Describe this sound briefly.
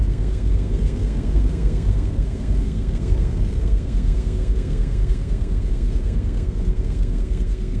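Steady road noise heard inside a Jeep's cabin at highway speed: a deep rumble from the tyres and engine with a faint steady hum, and rain on the windshield.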